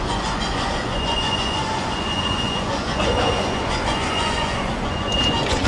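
Portland Streetcar's door warning: a high beep repeated about five times, roughly once a second, as the streetcar stands at the stop with its doors about to close. Steady street and vehicle noise runs beneath.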